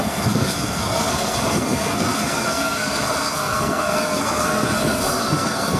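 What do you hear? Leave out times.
Peppercorn A1 Pacific steam locomotive 60163 'Tornado' running along a platform, heard from its footplate: the steady rumble and clatter of wheels on rail, with faint wheel squeal at times.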